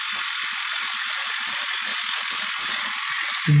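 Child's battery-powered electric toothbrush running in his mouth during brushing, a steady high buzzing rattle; its battery is running low.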